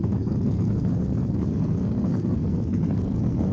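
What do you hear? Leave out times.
Boeing 737-800's CFM56 jet engines heard from inside the cabin.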